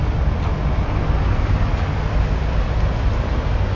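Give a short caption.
Steady low rumble of outdoor background noise.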